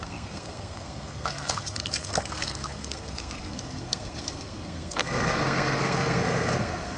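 Shallow water splashing and sloshing as a carp is let go by hand at the water's edge. About four and a half seconds in, after a cut, a louder steady mechanical whirring hum with a held tone starts abruptly and eases down near the end.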